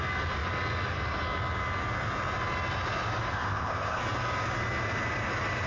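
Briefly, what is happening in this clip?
Jet airliner engines running on or near the runway.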